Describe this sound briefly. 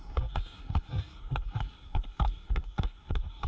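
A horse cantering on sand, heard close up from the saddle.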